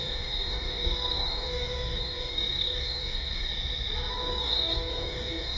Soundscapes > Nature
Crickets & Creepy Dogs Howling at Night
Sounds of Crickets at night, along with dogs making creepy howling, barking sounds in the distance. Recorded with a ZOOM H6 and a Sennheiser MKE 600 Shotgun Microphone. Go Create!!!
dogs, creepy, eerie, scary, crickets, night, horror, howling, spooky